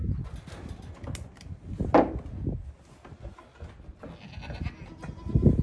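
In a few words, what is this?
goat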